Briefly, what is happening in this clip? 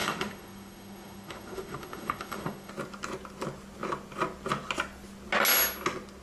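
A small metal spanner and screwdriver working a nut and screw, a run of light metal clicks and scrapes.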